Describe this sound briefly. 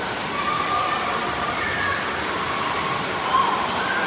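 Steady rush of churning water in a water park pool, with faint voices in the background.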